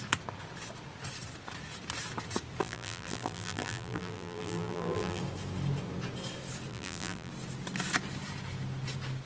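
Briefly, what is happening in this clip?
Sheet of origami paper rustling and crackling as hands fold and crease it, with scattered sharp little clicks.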